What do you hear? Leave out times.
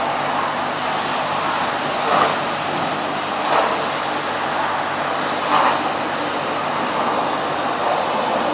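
A self-service car wash's high-pressure wand spraying a steady hissing jet of water against a car's body, rinsing off the foam. The spray is continuous.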